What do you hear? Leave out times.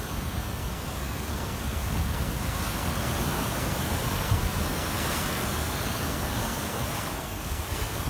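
Ocean surf crashing and surging over rocks, a continuous rush of churning white water, with wind buffeting the microphone.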